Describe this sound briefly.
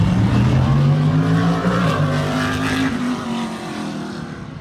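Race car engines at full speed passing the trackside, among them an Acura NSX GT3's twin-turbo V6; the engine notes climb and drop in pitch several times as the cars come past and shift, loud throughout.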